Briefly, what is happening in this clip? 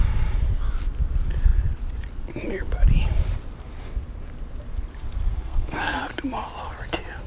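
A hooked bass splashing at the water's surface as it is reeled to the bank, over a steady rumble of wind on the microphone, with some low muttering later on.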